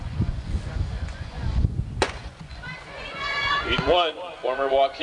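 Rumble on the camcorder microphone with a short shout early on, then a single sharp crack of a starting pistol about two and a half seconds in, starting a 200 m sprint heat. Voices over the stadium PA follow.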